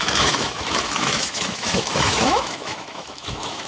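Black plastic mailer bag rustling and crinkling as it is handled and pulled off a parcel, in irregular crackly bursts.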